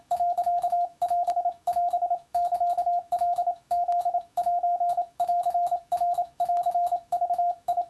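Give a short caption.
Japanese wabun Morse code sent by hand on a straight key, heard as a keyed sidetone of about 700 Hz in a fast, irregular run of short and long beeps with a click at each stroke. The sending is a Japanese-language telegram.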